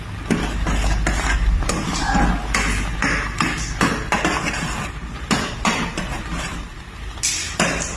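A metal ladle stirring a thickening kudzu starch mixture in a metal pot, clinking and knocking against the pot's sides and bottom a couple of times each second, at irregular intervals.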